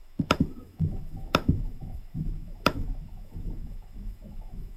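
Computer mouse clicking: a quick pair of sharp clicks about half a second in, then two single clicks about a second and about two and a half seconds later. A low, uneven rumble from handling at the desk runs under them.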